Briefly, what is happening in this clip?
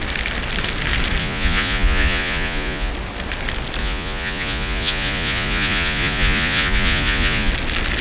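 Snowboard riding through deep fresh powder: a steady soft hiss of snow, with light crackles and a low rumble underneath.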